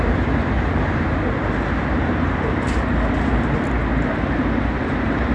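Steady urban road traffic: a dense mix of car, truck and motorcycle engines and tyre noise from a busy multi-lane avenue, with a brief high hiss about two and a half seconds in.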